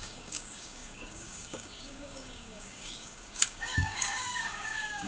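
A rooster crowing once, a drawn-out call in the second half that falls in pitch at its end, just after a sharp click.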